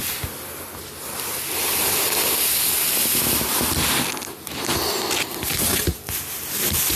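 Rustling and scuffing close to the microphone as a hand plays with a cat, with several sharp knocks in the second half.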